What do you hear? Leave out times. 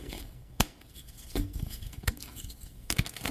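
Dyed gym chalk being crushed and crumbled by hand: a continuous dry crunching and crackling with frequent sharp snaps.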